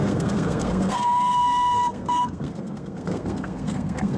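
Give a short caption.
Miniature narrow-gauge steam locomotive running along the track with a steady rumbling clatter.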